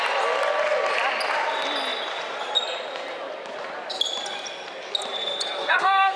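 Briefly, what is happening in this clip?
Basketball game in a large indoor hall: the ball bouncing on the hardwood court, sneakers squeaking, and players and spectators calling out.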